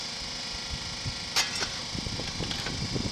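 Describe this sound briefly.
Repeated sharp metal clanks as a cut-open scroll compressor's steel shell is knocked against a steel bench to work the motor loose.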